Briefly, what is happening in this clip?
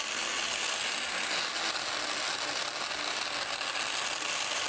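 Proctor Silex countertop blender running, its blades churning ice cubes and frozen strawberries into a smoothie.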